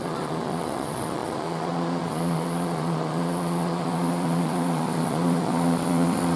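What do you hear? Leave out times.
CrossCountry diesel multiple units moving through the station, their underfloor diesel engines running with a steady low hum and a high whine.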